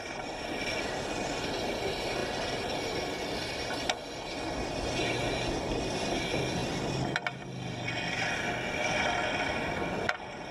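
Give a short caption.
PCC streetcar running along the street, heard from the top of its trolley pole.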